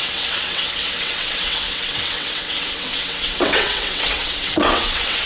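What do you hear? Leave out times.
Cornmeal-breaded catfish fillets sizzling steadily in hot oil in a cast-iron skillet.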